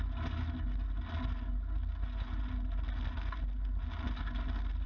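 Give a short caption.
Mitsubishi Lancer Evolution IX rally car heard from inside the cabin, its turbocharged 2.0-litre four-cylinder engine running under load, with steady tyre and gravel noise from driving fast on a dirt road.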